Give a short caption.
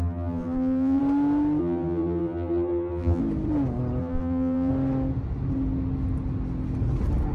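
Audi A5 engine heard from inside the cabin, accelerating through the gears of its manual gearbox.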